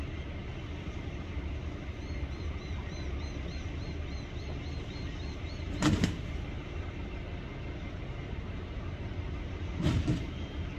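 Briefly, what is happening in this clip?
Heavy diesel machinery running steadily.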